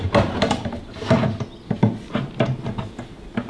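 A dozen or so irregular small clicks and knocks from metal spreader parts being handled: a stabilizer bar and bolt being fitted against the tubular steel frame of a lawn spreader.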